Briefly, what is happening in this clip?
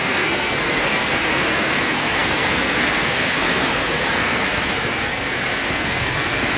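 Hurricane wind and heavy rain.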